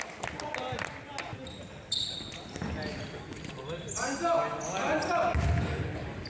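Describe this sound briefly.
Basketball game sounds in a sports hall: a ball bouncing on the wooden court, players' feet on the floor and voices calling.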